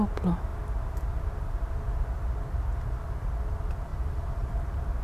tree crown poems, Piramida - before dark
quiet atmosphere before dark, spoken words, bells
Maribor, Slovenia